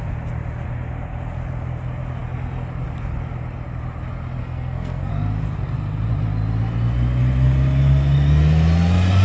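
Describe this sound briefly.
Kawasaki Ninja 1000cc inline-four sport bike engine running at low riding speed on practice laps.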